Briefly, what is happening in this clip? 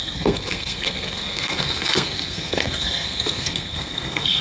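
A small cardboard box being opened by hand: a string of short clicks, taps and scrapes as the paperboard flaps and inner tray are worked loose and slid out. A faint steady high-pitched tone sits in the background.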